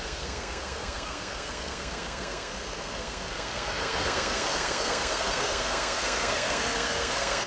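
Steady rushing of the 30-metre Hotnitsa waterfall pouring into its pool, swelling louder about halfway through.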